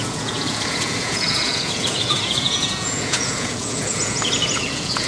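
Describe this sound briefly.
Small birds chirping and singing over steady outdoor background noise.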